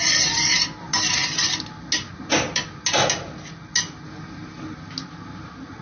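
Hot oil sizzling in a kadai for about two seconds, then a spoon knocking and scraping against the pan several times.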